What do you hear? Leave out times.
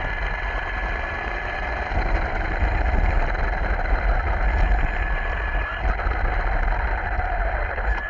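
Radio-controlled car driving on a concrete garage floor, recorded from a camera mounted on the car: after a few clicks.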